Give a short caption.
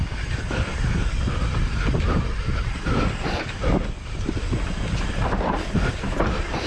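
Mountain bike ridden over a rough dirt trail: a continuous low rumble of tyres over dirt and stones, with frequent rattles and knocks from the bike.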